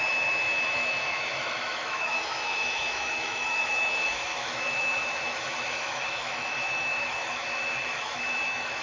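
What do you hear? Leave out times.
Small handheld hair dryer running continuously with a steady high whine over its airflow noise, used to blow wet acrylic paint across a canvas; the level rises and falls slightly as it is moved.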